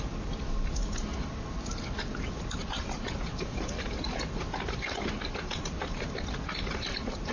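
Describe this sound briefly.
Chewing of soft, sticky glutinous rice cakes (chapssaltteok) filled with red bean paste, butter and cream, with many short, sharp mouth clicks and smacks.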